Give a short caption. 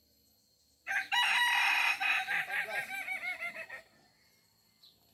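Several Kokok Balenggek roosters crowing: a crow just ending.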